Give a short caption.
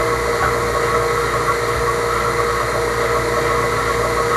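HVAC vacuum pump running with a steady hum, pulling vacuum through a mason-jar catch chamber on a brake bleeder line.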